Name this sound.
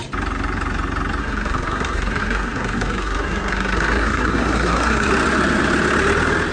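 tractor engine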